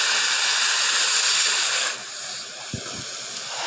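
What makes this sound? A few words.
garden hose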